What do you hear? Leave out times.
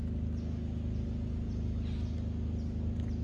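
A steady, low mechanical drone like an idling engine, unchanging throughout.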